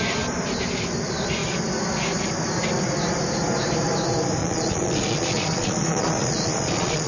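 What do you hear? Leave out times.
Ocean surf breaking and washing up the beach, heard as a constant hiss with no distinct impacts.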